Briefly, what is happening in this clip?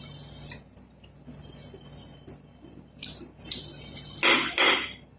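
Metal fork clinking and scraping against a plate while cutting bread. There are a few light taps.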